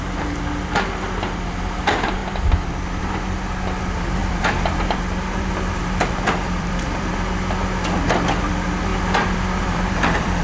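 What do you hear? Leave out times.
Tigercat 234B log loader's diesel engine running steadily as it handles a bundle of logs.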